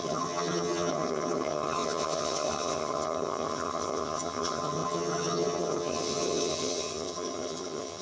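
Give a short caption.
Scuba diver breathing through a regulator underwater.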